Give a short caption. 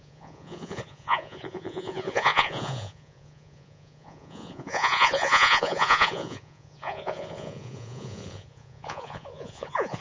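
Dog vocalising in four rough, drawn-out bouts, each ending on a falling low note.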